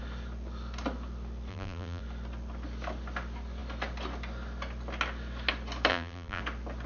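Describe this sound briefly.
Scattered small clicks and taps as wires and a flathead screwdriver are worked into the screw terminals of a 3D printer's control board.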